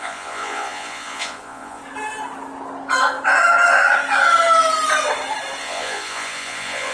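A flock of chickens clucking, with one bird crowing loudly about two and a half seconds in, a long call that falls in pitch; a steady low hum runs underneath.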